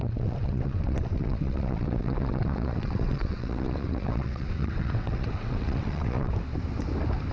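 Wind buffeting the microphone of a moving motorcycle in the rain: a loud, steady rushing noise with a deep rumble and scattered small ticks.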